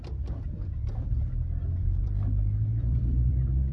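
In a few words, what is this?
car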